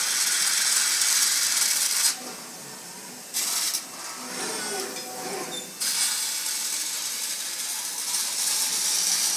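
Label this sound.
laser welder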